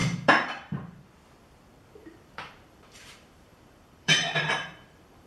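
Glass bowls and kitchen utensils knocked and set down on a table: a few sharp knocks and clinks in the first second, a faint click midway, and another louder clattering clink with a brief ring about four seconds in.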